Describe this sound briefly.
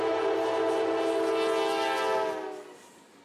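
A GE C40-9W freight locomotive's air horn sounds three long blasts.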